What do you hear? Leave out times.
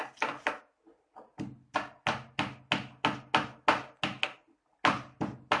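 Stone pestle pounding in a stone mortar, crushing roasted asafoetida, fenugreek and roasted gram to powder.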